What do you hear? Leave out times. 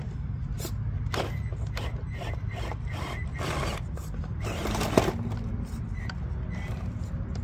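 Traxxas TRX-4M 1/18 mini crawler working over rocks: scattered clicks and short scrapes of tyres and chassis on stone over a low steady hum.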